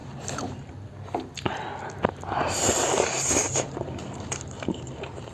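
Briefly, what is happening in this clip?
Two people slurping instant noodles and chewing.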